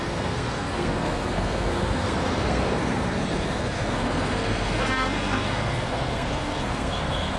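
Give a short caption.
Truck horns sounding over the steady diesel engine and tyre noise of passing lorries.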